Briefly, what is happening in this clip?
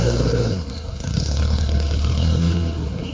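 Turbocharged Subaru 2.2-litre flat-four engine of a rock crawler buggy revving up and down in repeated surges under load as the buggy climbs over boulders.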